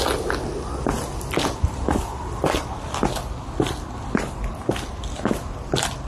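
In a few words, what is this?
footsteps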